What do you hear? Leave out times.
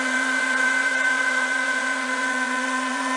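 Porter-Cable palm sander running steadily with a constant whine while sanding an oak spline down toward flush.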